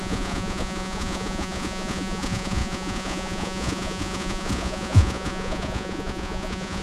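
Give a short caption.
Mountain torrent rushing through a narrow rock gorge: a loud, steady rush of white water.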